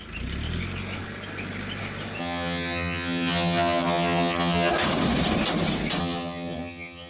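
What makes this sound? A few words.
crane engine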